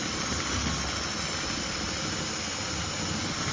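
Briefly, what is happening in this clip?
Cordless DeWalt drill spinning a small Dremel grinding bit against the carbon-fibre roof, grinding away adhesive over a mounting bolt: a steady high-pitched whine with grinding noise.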